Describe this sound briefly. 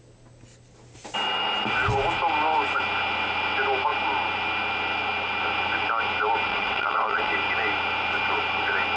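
K-PO DX 5000 CB radio receiving FM transmissions on its speaker: a distant, distorted voice under steady hiss and a fixed whistle.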